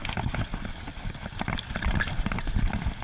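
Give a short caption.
Mountain bike clattering and rattling over a loose rocky trail, heard through a handlebar-mounted camera, with a steady rumble of wind on the microphone and frequent sharp knocks from stones and the bike.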